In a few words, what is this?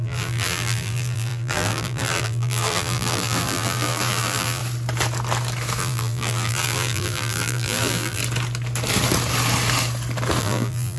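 plastic bag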